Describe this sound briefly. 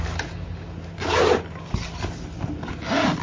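Zippers on a Nike Tanjun backpack being pulled along and the bag's fabric and webbing straps rubbing as it is handled, in short irregular rasps and rustles.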